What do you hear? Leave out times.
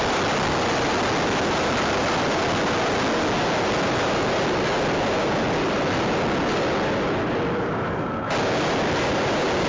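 An aircraft carrier's heavy anchor chain running out as the anchor is let go, making a loud, continuous rattle of links.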